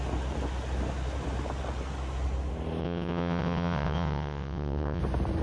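1954 MG TF's four-cylinder engine running as the roadster drives past, loudest about three seconds in. Near the end it is heard from the open cockpit, with wind buffeting the microphone.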